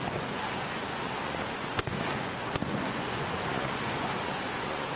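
Aerial firework shells bursting: four sharp bangs at uneven spacing over a steady rushing noise.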